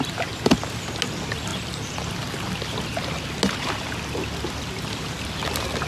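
Small sharp clicks and taps from handling fishing gear and a bait cup at the water's edge, one much louder than the rest about three and a half seconds in, over a faint steady outdoor background.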